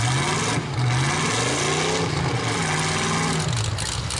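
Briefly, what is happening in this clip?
Demolition-derby truck engines revving hard.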